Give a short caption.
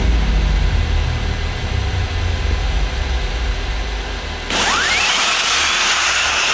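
Battery-electric Formula Student race car launching hard from standstill.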